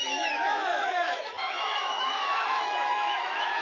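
A dense crowd of fans shouting and cheering, many voices overlapping. The crowd noise changes abruptly about one and a half seconds in.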